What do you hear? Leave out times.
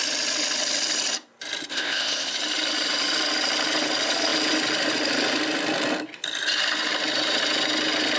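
Half-inch bowl gouge cutting into a spinning mimosa blank on a Laguna Revo 1836 lathe at 800 RPM, hollowing a bowl.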